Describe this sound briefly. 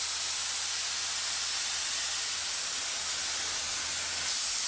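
Steady hiss of escaping steam from a Baldwin 2-8-2 steam locomotive, with a low rumble underneath and no clear exhaust beat.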